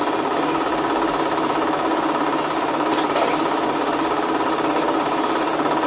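Cine film projector running, its mechanism making a rapid, steady mechanical clatter.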